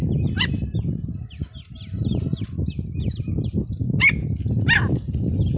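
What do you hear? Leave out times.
Female francolin (teetar) calling.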